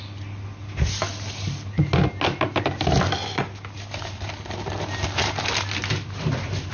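Plastic bag crinkling as it is handled, with a run of short clicks and knocks from kitchen work on the counter, over a steady low hum.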